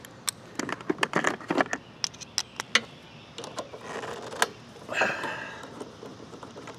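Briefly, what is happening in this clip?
Ratchet with a 10 mm socket on an extension clicking as it undoes a bolt on the mower engine's carburetor cover.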